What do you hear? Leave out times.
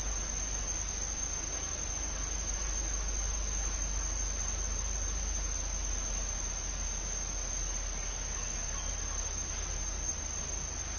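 Loud, steady, high-pitched insect drone from the surrounding vegetation, unbroken, with a faint low rumble beneath it.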